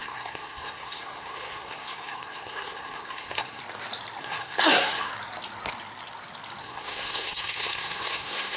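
A dog running up with its collar tags jingling: a dense run of sharp metallic jingles and clicks that starts suddenly about six and a half seconds in. Before that, about four and a half seconds in, comes one short sound that falls steeply in pitch.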